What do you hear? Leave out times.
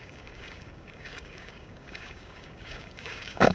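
Water rushing and splashing along the hull of a Trinka 12 sailing dinghy under way.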